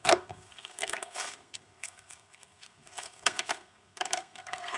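Hand squishing and pressing a soft orange pumpkin-flapjack slime, giving irregular sticky crackles and squelches with short pauses between presses.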